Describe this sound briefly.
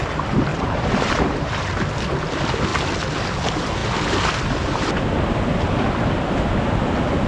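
Shallow mountain creek flowing over gravel, a steady rush of water, with some wind noise on the microphone.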